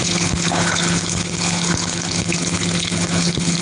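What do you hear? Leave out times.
Sliced onions frying in desi ghee in a small steel pan: a steady sizzle broken by frequent sharp pops and crackles, over a steady low hum.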